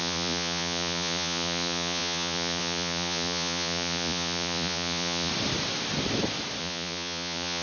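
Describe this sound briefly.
Mountain stream rushing steadily over rocks, a continuous loud hiss of water.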